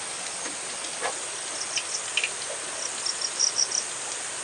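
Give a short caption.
Outdoor ambience: a steady high-pitched insect drone with short, repeated bird chirps, and scattered light clicks and rustles.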